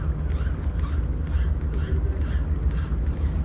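Wind buffeting the microphone, with a faint rhythmic whirr about three times a second from a Daiwa Legalis 3000 spinning reel being cranked fast to work a jig.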